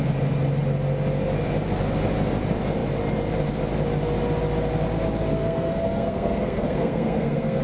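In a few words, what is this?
bus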